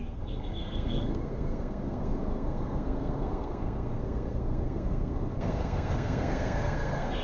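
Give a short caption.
Motorcycle engine running with steady road and riding noise, from a Bajaj Dominar 400 on the move.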